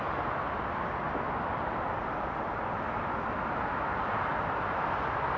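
Steady, even hum of distant city traffic.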